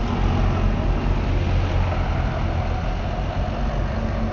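Double-decker bus engine running as the bus pulls away and drives off, a steady low hum that slowly fades, over general traffic noise.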